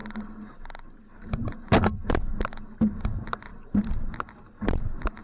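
Outrigger canoe (va'a) paddle strokes: the blade catching and splashing in the water, with sharp splashes and knocks close to the bow camera and water rushing along the hull. About a second in, the strokes turn louder and sharper, coming a few times a second.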